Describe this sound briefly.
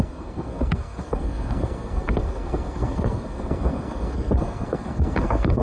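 Low rumble of wind buffeting the microphone, with many irregular sharp clicks and taps throughout.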